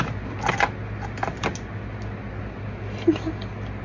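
Scattered light clicks and taps of small plastic makeup containers being handled, at irregular moments, over a steady low hum.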